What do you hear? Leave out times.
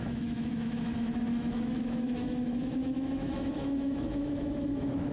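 Traxxas Aton quadcopter's four motors and propellers humming steadily, heard up close from the drone-mounted camera. The pitch dips and rises a few times as the throttle changes, with brief swells of wind rush.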